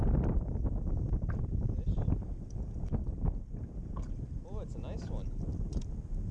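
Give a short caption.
Wind on the camera microphone as a steady low rumble, over choppy waves splashing against the hull of a small boat, with scattered knocks.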